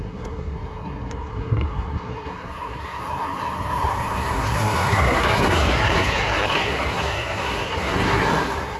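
Amtrak train hauled by a Siemens ACS-64 electric locomotive with Amfleet coaches approaching and passing at speed: a rush of steel wheels on rail that builds up, peaks after the halfway point with a second swell, and begins to fade near the end.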